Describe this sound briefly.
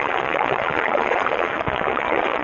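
Shallow mountain stream running close by, a steady rush of water.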